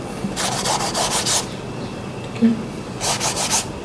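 A sheet of Canson watercolour paper rubbed or handled, giving two faint scratchy rubs, one about a second long starting just after the beginning and a shorter one a little after three seconds.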